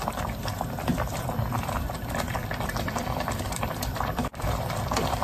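Thai cassia-leaf curry (kaeng khi lek) simmering in a pan on a gas burner, bubbling with many small pops, stirred with a wooden spatula.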